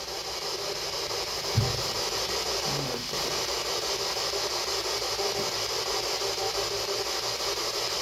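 Spirit box sweeping the radio band, giving a steady hiss of static, with a brief low thump about two seconds in.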